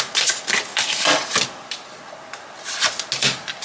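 A deck of tarot cards being shuffled by hand, drawing a clarifier card: a quick run of papery flicks for about a second and a half, a short pause, then a few more flicks later on.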